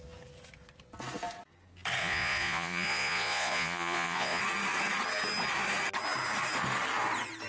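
Bosch hand-held immersion blender running in a tall plastic beaker, puréeing cooked chickpeas with spices and liquid. It starts about one and a half seconds in, runs loud and steady for about five seconds, and stops just before the end.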